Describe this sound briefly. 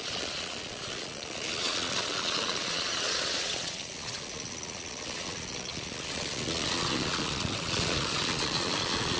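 Small sea waves washing over a shallow shore and a low seawall.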